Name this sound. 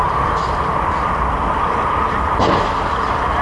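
knock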